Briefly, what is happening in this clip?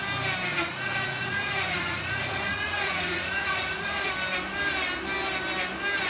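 Electric hand planer running as it is pushed across a solid trembesi (rain tree) hardwood slab.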